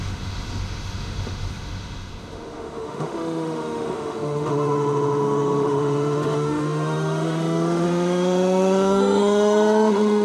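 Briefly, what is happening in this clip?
Yamaha YZF-R6 inline-four through an Akrapovic megaphone slip-on exhaust. It runs low under road and wind noise.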